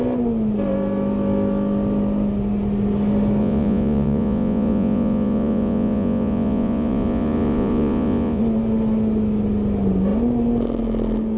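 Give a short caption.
EP3 Honda Civic Type R's 2.0-litre i-VTEC four-cylinder engine heard from inside the cabin, held at high revs under load with road and tyre noise underneath.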